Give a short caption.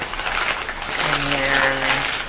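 Clear plastic bag crinkling and rustling as small trinkets inside are rummaged through.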